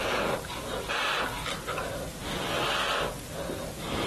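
A person blowing on hot king crab meat to cool it before biting: three puffs of breath, the last the longest.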